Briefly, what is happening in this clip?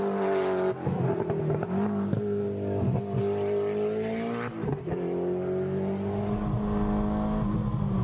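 Peugeot 205 T16 Group B rally car's turbocharged 1.8-litre four-cylinder engine at full racing throttle: the pitch climbs and drops again and again as the car accelerates, shifts gear and lifts for corners, with sharp cracks at several lifts.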